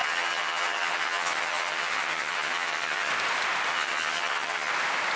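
Audience applauding steadily, a dense, even clapping.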